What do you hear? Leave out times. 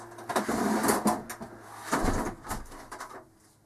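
A window being shut and latched: a stretch of rubbing and rattling with clicks.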